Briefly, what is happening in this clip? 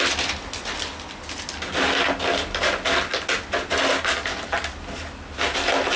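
Small white pot-bottom stones poured from a plastic bag into a plastic planter box, clattering against the plastic and each other while the bag crinkles.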